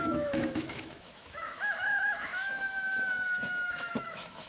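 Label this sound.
rooster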